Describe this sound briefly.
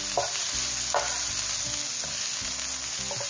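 Chopped onions, green chillies and ginger sizzling in hot coconut oil in an electric skillet as they are sautéed to soften, stirred with a spatula.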